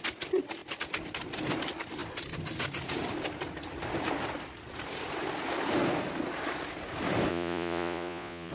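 Waves surging into a narrow sea cave and washing over its pebble floor, swelling twice in the second half. In the first second there are sharp clicks from stones underfoot.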